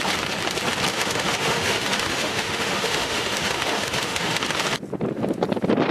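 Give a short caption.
Heavy rain pouring onto a car's roof and windshield while driving through a thunderstorm's rain core.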